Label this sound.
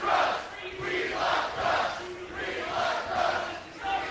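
crowd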